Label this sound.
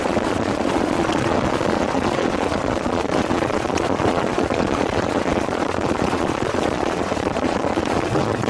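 rain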